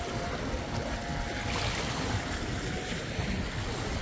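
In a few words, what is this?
wind and water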